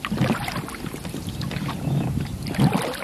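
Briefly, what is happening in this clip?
Oars rowing an inflatable boat: uneven strokes of water swishing and splashing, with a few light knocks.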